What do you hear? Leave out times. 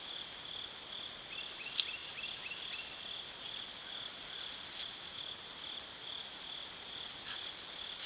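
Night insect chorus: a steady, high pulsing trill. Scattered sharp clicks and rustles sound over it.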